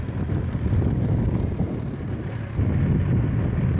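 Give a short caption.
Motorcycle running on the move, with wind rushing over the microphone.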